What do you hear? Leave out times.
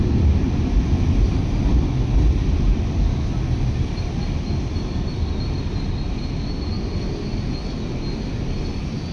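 A passing train's rumble and rail noise, slowly dying away as it moves off.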